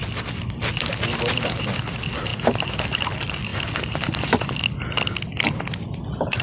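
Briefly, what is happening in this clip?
Fishing tackle being handled: a small spinning reel and metal micro jig clicking and rattling, with a few sharp clicks.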